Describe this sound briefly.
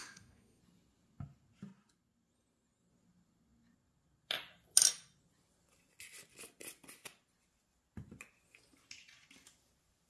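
Scattered clicks, taps and knocks from handling a plastic flip-cap sesame oil bottle, plastic measuring spoons and a glass spice jar around a bowl.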